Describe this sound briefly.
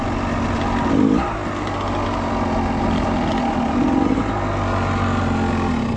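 Dirt bike engine running under the rider as the bike climbs a rocky trail, with the pitch wavering as the throttle changes.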